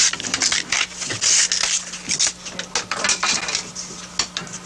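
Bamboo cane being split with a knife along the grain into rod strands: an irregular run of sharp cracks and clicks with short tearing rasps as the fibres part.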